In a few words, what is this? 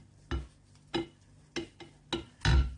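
bowl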